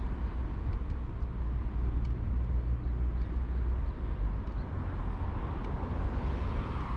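Urban road traffic heard from a moving bicycle: a steady rumble of cars, with a vehicle swelling past about five and a half to six and a half seconds in.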